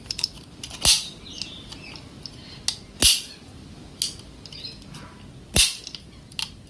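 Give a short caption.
Toy cap gun revolver firing plastic ring caps.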